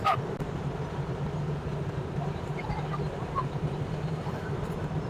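Steady low hum of a motor vehicle running at an even pace, with a sharp knock just after the start.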